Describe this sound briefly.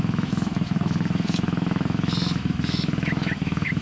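A steady, low motor drone with a fast even pulse.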